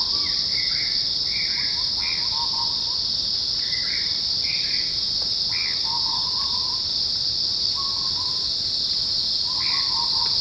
Insects called, Birds call, Cicadas cries, Facing the woods
Zoom H2n MS+XY
Puli Township, 華龍巷164號, 19 September 2016, 06:18